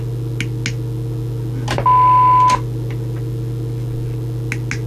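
Midland M-Mini CB radio's buttons clicking as they are pressed, with one steady beep from the radio lasting about three-quarters of a second about two seconds in, the loudest sound here. A steady low hum runs underneath.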